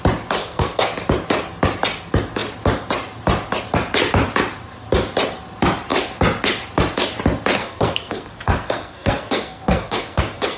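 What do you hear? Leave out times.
Soccer ball being juggled.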